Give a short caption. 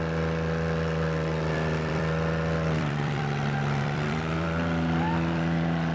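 Tractor diesel engine running hard at high, steady revs while hitched to another tractor, its black exhaust smoke showing it labouring under load.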